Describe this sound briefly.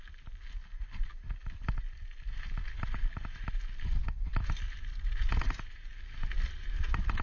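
Rigid 1990 Peugeot Hurricane mountain bike ridden fast down a dirt trail: wind buffeting the microphone, Michelin Wildgripper knobbly tyres hissing and crunching over the dirt, and the unsuspended bike rattling and knocking over bumps.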